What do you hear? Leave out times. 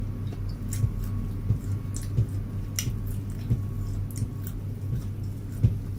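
A person chewing a lettuce sandwich close to the microphone, with irregular wet mouth clicks and smacks, over a steady low hum.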